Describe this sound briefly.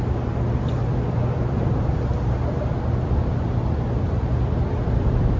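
Steady low rumble of strong current and wind on the water beside the dam.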